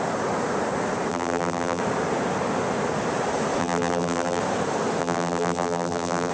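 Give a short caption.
Ocean surf breaking and washing up a sandy beach.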